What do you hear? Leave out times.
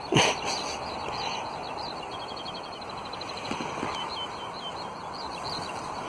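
Songbirds singing in repeated short chirps and quick trills over a steady outdoor hiss.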